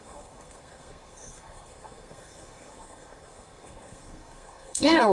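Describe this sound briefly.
A plastic spoon rubbed quickly back and forth over paper, burnishing a stamped coin.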